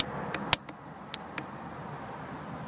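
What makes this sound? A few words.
jumper clamp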